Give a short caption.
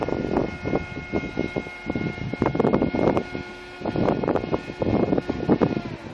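Truck-mounted crane's engine and hydraulics running with a steady whining hum.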